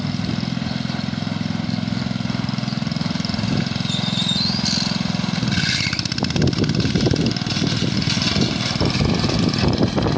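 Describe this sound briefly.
The engine of a 1964 Jacobsen Chief garden tractor running steadily as the tractor drives along.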